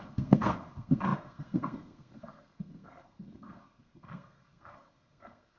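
Horse's hoofbeats on soft dirt arena footing, about two strides a second, loud as the horse passes close and fading as it moves away.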